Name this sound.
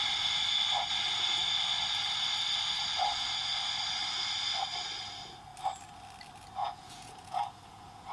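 model train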